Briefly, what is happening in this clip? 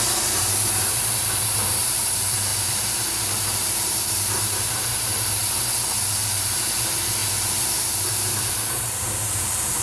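Tormach 440 CNC mill cutting hardened S7 tool steel with an end mill, under a steady loud hiss from a Fog Buster mist-coolant nozzle.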